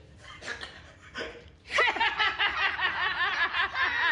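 A man's exaggerated comic crying. A few faint short sounds come first, then about two seconds in rapid, high-pitched sobbing pulses begin and go on, several a second.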